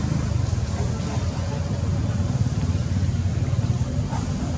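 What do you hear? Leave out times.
Steady low rumble of an engine running nearby, with an even hiss above it.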